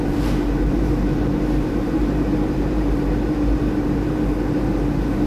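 Steady kitchen background noise: an even mechanical hum over a low rumble and light hiss, unchanging throughout.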